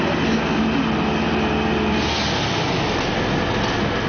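Inside a 2002 Orion VII CNG transit bus under way: its Detroit Diesel Series 50G natural-gas engine running steadily, with road noise, and a brief hiss about halfway through.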